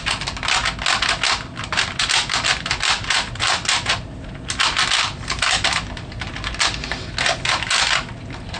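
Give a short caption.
A 3x3 Rubik's cube turned rapidly with one hand during a speedsolve. Its plastic layers clack in quick runs of clicks, broken by short pauses between bursts of turns.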